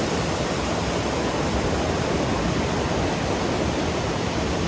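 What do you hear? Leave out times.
Ocean surf breaking on a sandy beach: a steady, even wash of waves with no single break standing out.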